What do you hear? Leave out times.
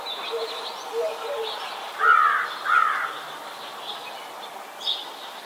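Several wild birds singing and chirping together in a spring morning chorus. Quick high chirps and short low notes repeat throughout.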